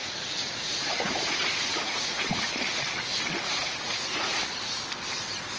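Pond water splashing and sloshing as a hooked fish thrashes at the surface and is scooped into a landing net. A run of short splashes comes in the first half, over a steady hiss.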